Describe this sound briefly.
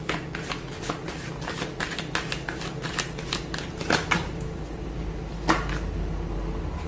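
A deck of tarot cards being shuffled by hand: a steady run of light card clicks and slaps.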